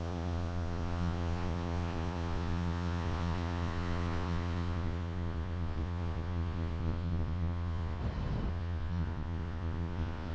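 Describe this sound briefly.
Sodi RT8 rental kart's engine running at race pace.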